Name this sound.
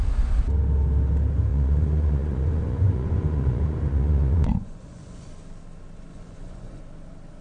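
rumble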